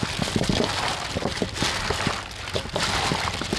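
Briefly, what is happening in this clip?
Raw chicken feet being kneaded and rubbed together by hand in a bowl: wet squishing with irregular clicks and crackles as the feet knock against each other.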